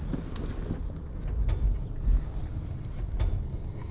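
Wind buffeting the microphone outdoors, a steady low rumble with a few faint clicks.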